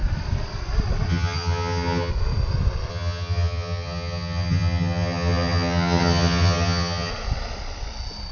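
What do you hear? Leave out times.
Electric RC helicopter's motor and rotor whining in flight.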